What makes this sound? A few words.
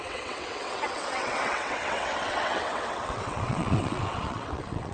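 wind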